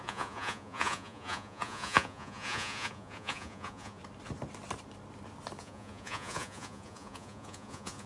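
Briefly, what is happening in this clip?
Paper stationery and envelopes rustling and crinkling as they are handled and flipped through, with light taps.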